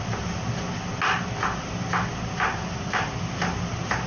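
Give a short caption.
A kitchen knife slicing vegetables on a cutting board.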